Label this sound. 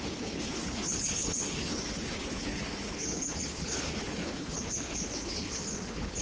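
bird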